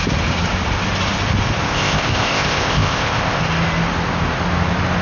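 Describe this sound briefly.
Steady rumble of road traffic with a vehicle engine's low hum.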